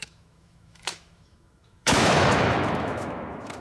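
Two small clicks, then about two seconds in a single shot from a double-barrel .500 Nitro Express elephant rifle: a sharp, very loud report that rings out and dies away over about two seconds.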